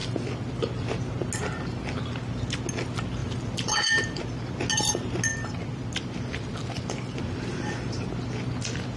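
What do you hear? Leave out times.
Close-miked chewing of a crunchy raw radish and spinach salad.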